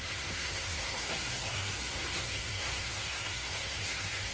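Fish steaks braising in a frying pan: a steady hiss of simmering sauce over a low, steady hum, with a few faint ticks.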